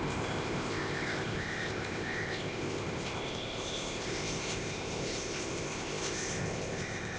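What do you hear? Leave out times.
Mango paniyaram batter frying in oil in the wells of a cast-iron paniyaram pan, a steady low sizzle over a constant background hum.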